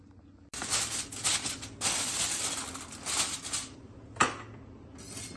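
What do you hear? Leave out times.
Aluminium foil crinkling and crackling as a sheet is spread and pressed down over a foil tray.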